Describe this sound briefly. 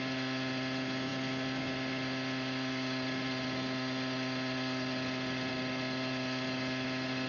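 ZTmoto Phantom 85 V3, an 85cc two-stroke motorized-bicycle engine, running hard at one steady pitch while the bike cruises at about 40 mph.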